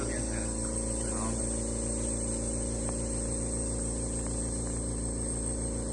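Steady hum and hiss of the air supply feeding a microporous ceramic vacuum chuck, with air blowing out through the porous ceramic under positive pressure so that a solar cell floats on it.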